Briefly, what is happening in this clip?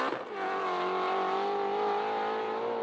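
Two modified Ford Shelby GT350R 5.2-litre V8s, one Whipple-supercharged and one twin-turbocharged, launching together and accelerating hard through the gears.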